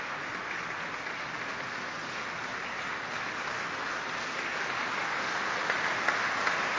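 Audience applauding in a large hall, a steady patter of clapping that swells over the last few seconds, with single claps standing out near the end.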